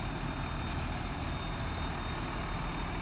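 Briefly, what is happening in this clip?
Steady engine and road noise from a running motor vehicle, with a constant high whine.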